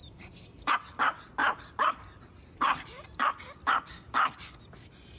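A small Maltese dog barking in two quick runs of four short, sharp barks, with a faint one near the end.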